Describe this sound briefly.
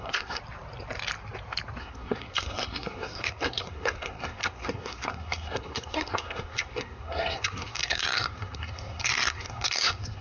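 Close-up chewing and crunching of jellyfish salad and raw vegetables: many small crisp clicks throughout.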